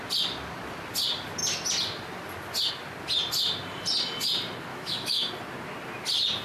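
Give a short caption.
Sparrow chirping.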